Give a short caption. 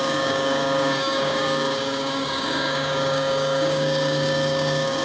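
MillRight CNC M3 router milling aluminum.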